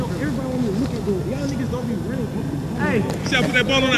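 Several people's voices talking over each other, no single speaker clear, with louder, higher-pitched voices coming in near the end.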